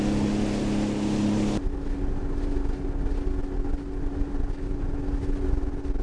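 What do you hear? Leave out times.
Sea-Doo jet ski engine running at a steady cruise over a hiss.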